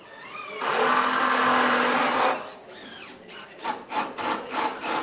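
Cordless drill whining up to speed and driving a screw into wood for about a second and a half, then stopping. After it come about seven short rasping strokes on wood, roughly three a second.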